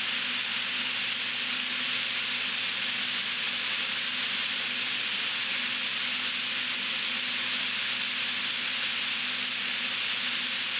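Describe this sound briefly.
Long HO scale model freight train of gondolas on metal wheelsets rolling around a helix of Bachmann EZ nickel silver track: a loud, steady hiss of many wheels on rails over a steady low hum.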